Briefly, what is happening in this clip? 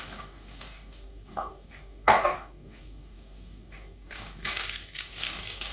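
Baking paper crinkling and rustling as a set chocolate slab is lifted out of a metal loaf tin and the paper folded back.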